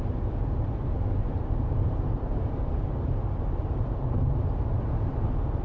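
Steady low rumble of road and engine noise inside a moving car, picked up by a dashcam.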